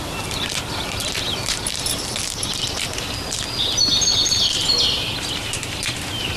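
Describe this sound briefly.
Volkswagen Golf engine running as the car pulls up.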